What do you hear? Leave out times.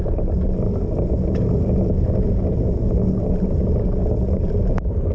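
Loud, steady wind buffeting on the microphone over the rolling noise of a cyclocross bike ridden at race speed on rough off-road ground.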